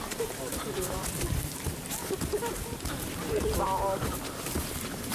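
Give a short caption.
Footsteps through dry fallen leaves on a dirt path, a quick run of short scuffs and crunches, with faint, indistinct voices of other people walking along.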